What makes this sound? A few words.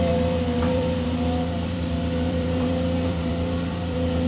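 diesel engine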